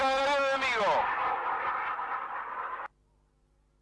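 A man's voice trailing off about a second in, over a steady noisy background. Both cut off abruptly about three seconds in, leaving near silence.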